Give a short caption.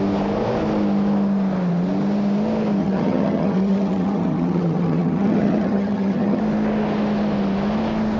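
Yamaha GP1800R SVHO WaveRunner's supercharged 1.8-litre four-cylinder engine pulling hard from low revs, its pitch rising quickly as the throttle opens.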